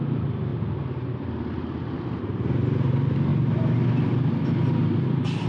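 Large bus's diesel engine running with a steady low hum that grows louder about halfway through, with a short hiss of air near the end.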